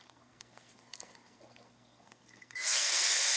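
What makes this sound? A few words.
cordless drill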